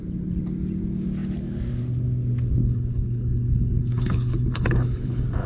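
Boat motor humming steadily, its pitch stepping down about two seconds in, with a few light clicks near the end.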